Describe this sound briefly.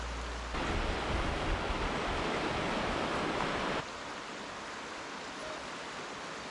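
Rushing water of a small river's rapids.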